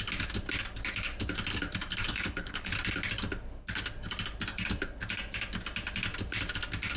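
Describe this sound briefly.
Typing on an E-Element Z88 mechanical keyboard with Outemu Red linear switches: a fast, steady run of keystroke clacks.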